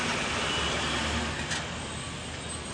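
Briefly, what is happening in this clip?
Street traffic noise, steady throughout.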